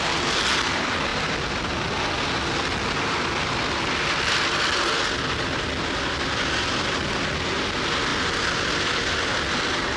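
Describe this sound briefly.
Space Shuttle Main Engine (RS-25 liquid-hydrogen/liquid-oxygen rocket engine) firing on its test stand: a loud, steady rushing rumble that holds at the same level throughout.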